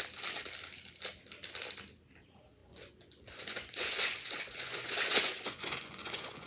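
Clear plastic packaging of a small fidget toy crinkling as it is handled and pulled open, in two spells of crackling, the second longer and louder, then fainter rustling.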